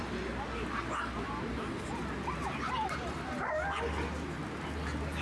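A dog giving short, high yips and whines in a few clusters, over a background of people talking.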